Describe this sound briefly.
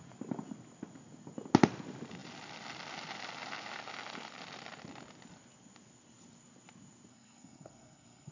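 Aerial fireworks shells bursting.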